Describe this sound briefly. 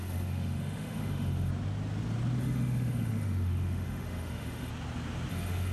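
Bugatti Chiron Sport's 8.0-litre quad-turbo W16 engine running at low speed.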